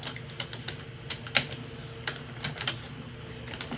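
Typing on a computer keyboard: uneven keystroke clicks, about three or four a second, while logging back onto a computer, over a steady low hum.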